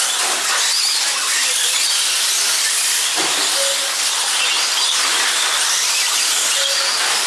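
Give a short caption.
Radio-controlled 2WD short-course trucks racing on a dirt track: a constant high-pitched whine and hiss from their drivetrains and tyres on the dirt, rising and falling as they pass. Short beeps sound now and then.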